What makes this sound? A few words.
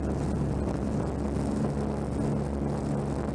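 aircraft engine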